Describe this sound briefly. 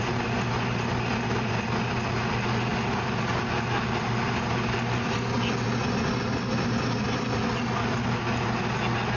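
Ship's machinery running steadily: a constant loud drone with a strong low hum and a thin high whine.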